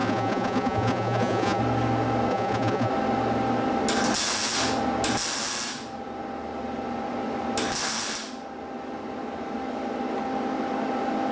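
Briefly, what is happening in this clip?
Electric arc welder laying short welds on a steel angle-iron frame.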